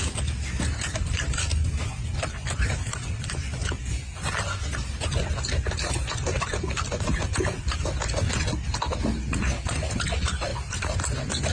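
Golden snub-nosed monkey eating a mandarin orange at close range: irregular wet chewing clicks and lip smacks, several a second, over a steady low rumble.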